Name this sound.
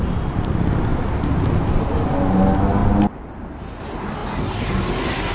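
motorcycle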